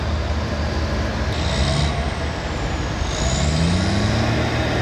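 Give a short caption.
Steam sawmill machinery clattering amid hissing steam.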